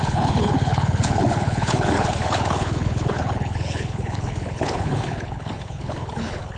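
Swimmers splashing and paddling in the water of an open stone well, with a steady low rumble underneath. A few short splashes stand out, one near the start and one a little under five seconds in.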